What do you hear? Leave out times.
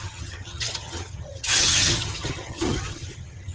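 Balloons and ribbon being handled: soft rubbing and rustling.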